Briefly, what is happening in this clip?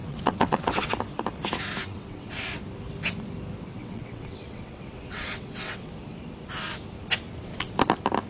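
Common grackle at a seed feeder close to the microphone.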